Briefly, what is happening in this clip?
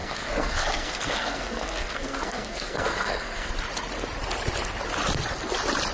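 Shallow rocky river flowing, with a few sharp splashes in the water.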